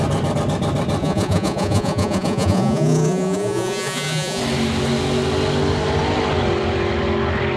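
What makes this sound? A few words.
car engine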